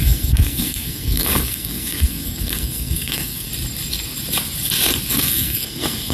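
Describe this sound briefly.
Weeds and grass being pulled up by hand, with faint, irregular tearing and rustling.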